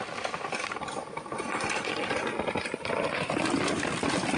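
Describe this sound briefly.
Mountain bikes riding down a rocky trail: tyres crunching and rattling over loose stones and gravel, with clattering from the bikes, swelling and fading several times.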